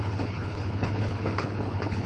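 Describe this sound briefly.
Passenger coaches of a moving train heard from an open coach window: a steady rumble of steel wheels on the rails, with frequent clicks as the wheels pass over rail joints.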